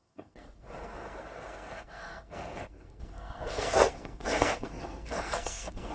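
A person slurping udon noodles from a ladle: a rough sucking hiss that builds up, then two loud slurps about half a second apart past the middle.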